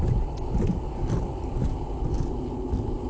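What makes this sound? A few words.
wind noise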